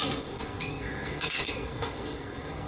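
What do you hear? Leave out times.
Tongs clinking and scraping against a small steel bowl that holds a lump of charcoal on top of the rice in a cooking pot. It makes a dozen or so short, sharp metal clinks, irregularly spaced and grouped in small clusters.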